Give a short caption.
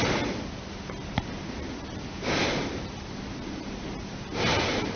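A man breathing deeply and steadily while holding a yoga pose.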